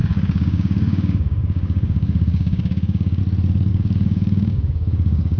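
Motorcycle engine running steadily at low road speed with a low, rapid pulsing note; the note drops briefly about four and a half seconds in.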